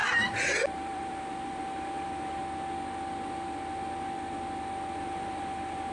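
A few quick rising squeals cut off abruptly just under a second in. A steady hum with a constant mid-pitched tone follows.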